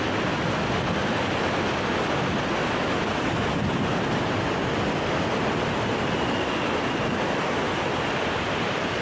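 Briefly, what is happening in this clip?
Steady rushing noise of breaking surf and wind over the microphone of an iPod camera carried aloft on a kite, swelling and easing slowly.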